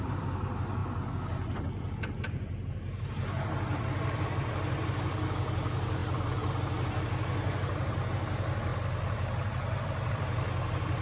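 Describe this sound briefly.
1970 Chevrolet Impala's engine idling steadily, a low even rumble heard close to the open engine bay.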